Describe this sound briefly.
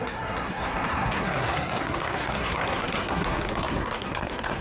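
A small crowd applauding.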